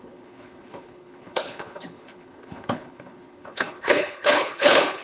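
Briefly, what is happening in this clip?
Knocks and clicks of a small plastic relay box being handled and screwed onto a sheet-metal electrical cabinet.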